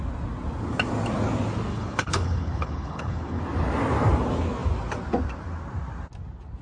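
Chevrolet Trailblazer SS hood being lifted and propped open on a rod: a few sharp metal clicks and knocks, with a louder stretch of movement about three and a half seconds in, over a low steady rumble.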